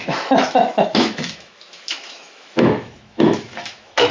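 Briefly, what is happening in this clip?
Wooden laths being wrenched off the studs of an old lath-and-lime-plaster (tabique) wall: dense, irregular cracking and splintering of wood with scraping and crumbling plaster.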